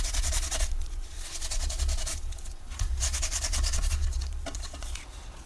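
Damp paper towel scrubbed quickly back and forth over a crackle-painted craft-board disc, with a short pause about halfway through. It is wiping back the Distress crayon rubbed into the crackle paint so the silver shine shows through.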